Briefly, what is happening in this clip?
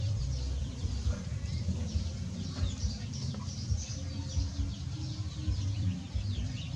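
Outdoor yard birds: continual small high chirps over low clucking.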